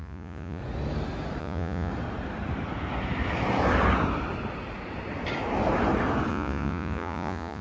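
Road traffic: cars passing close by through an intersection, their tyre and engine noise swelling to a peak about three and a half seconds in and again about six seconds in.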